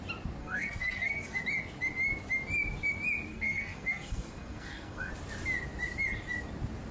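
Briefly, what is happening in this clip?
Pet birds chirping in short, quick warbling phrases, one after another, with a few sharp knocks.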